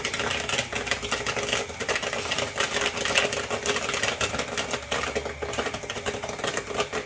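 Popcorn kernels popping rapidly in a pot over a gas burner, a dense run of sharp pops, over the steady hum of the pot's 12-volt stirrer motor.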